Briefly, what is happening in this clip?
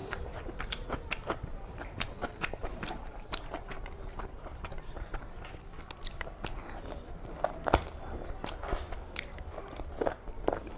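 Close-up chewing and biting mouth sounds of a person eating fried rice and chicken by hand: a steady run of small wet clicks and smacks.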